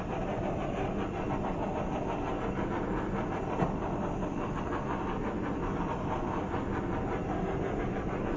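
Handheld gas torch running with a steady, even hiss-roar of flame, played over wet acrylic pour paint to bring the cells up round.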